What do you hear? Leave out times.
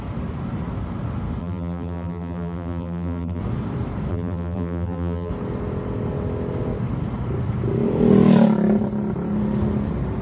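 Car driving at a steady speed heard from inside the cabin: steady engine and tyre noise on the road.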